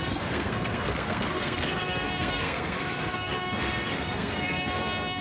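Passenger train running, heard at an open coach window: wheels on the rails and rushing air make a steady roar. Over it sits a steady high-pitched whine of several tones held together through nearly the whole stretch.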